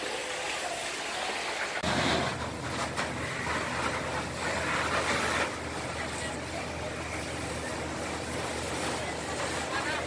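A steady low engine drone, typical of a fire engine running at the scene, starts about one and a half seconds in. It sits under a constant hiss of water spraying from fire hoses, with people's voices in the mix.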